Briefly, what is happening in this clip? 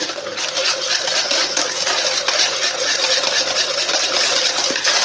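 Wire whisk beating eggs, sugar and oil by hand in a plastic mixing bowl: a fast, steady rattle of the wires against the bowl.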